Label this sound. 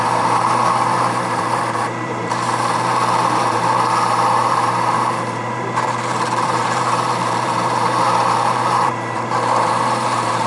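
lathe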